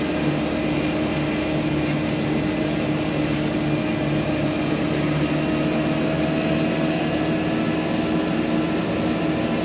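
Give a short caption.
Tractor's diesel engine running steadily at road speed.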